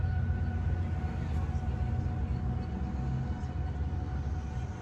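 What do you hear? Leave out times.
Steady low rumble of a vehicle engine running, with a faint steady whine above it.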